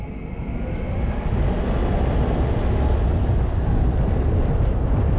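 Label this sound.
car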